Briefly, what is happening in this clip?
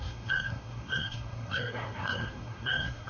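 A bird calling over and over from a tree.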